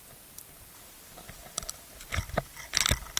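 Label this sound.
feeding fish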